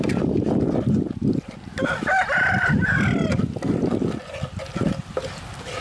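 A rooster crows once, about two seconds in, for roughly a second and a half. Under it a spatula scrapes and clatters in a frying pan as food is stirred.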